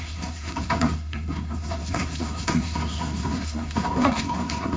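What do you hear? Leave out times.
Small clicks, taps and rustles of hands working on a snowblower carburetor, refitting the rubber primer line and handling plastic and metal parts, over a steady low hum.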